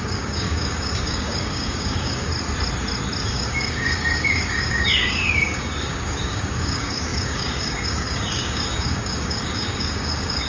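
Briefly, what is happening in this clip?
Insects trilling steadily at dawn.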